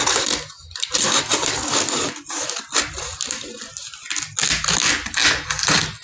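A cutter knife's blade slitting the packing tape along the seam of a cardboard shipping box, in a run of scratchy strokes with short pauses between them, the loudest about four and a half seconds in.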